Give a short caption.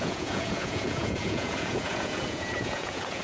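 Steady running noise of a vehicle driving along a wet road.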